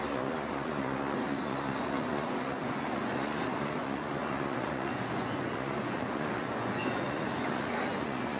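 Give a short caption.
BNSF diesel freight locomotives, three units leading an intermodal container train, running past with a steady engine drone heard from high above.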